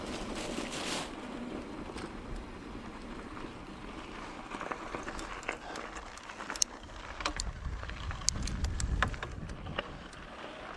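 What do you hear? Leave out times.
Wind buffeting the microphone in a steady low rumble.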